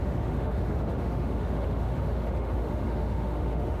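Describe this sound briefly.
Steady low rumble of engine and road noise heard from inside a vehicle driving at highway speed.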